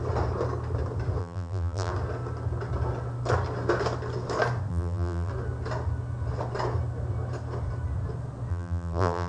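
Rod hockey table in play: the control rods slide and rattle and the plastic players and puck clack in irregular knocks, with a steady low hum underneath.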